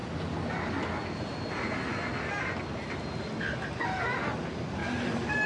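Busy river-ferry pier: the steady running of a passenger ferry's engine and the wash of river water, with scattered voices of people around the boat.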